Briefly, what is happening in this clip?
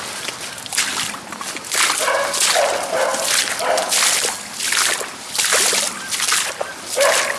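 A rabbit hound baying while running a rabbit's trail.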